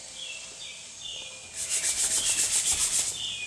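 A bare hand rubbing quickly back and forth over the Mercedes-AMG CLA45's clayed bodywork, about six strokes a second for a second and a half, starting about one and a half seconds in: the dry rub of a palm over a smooth, contaminant-free surface.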